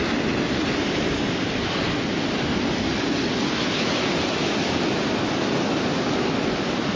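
Steady rush of strong wind buffeting the microphone, mixed with surf washing on the beach.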